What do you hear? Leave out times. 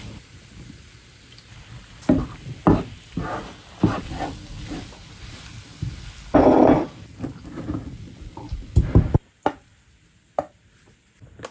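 A spatula scraping and knocking against a nonstick frying pan while stirring and scooping kimchi fried rice.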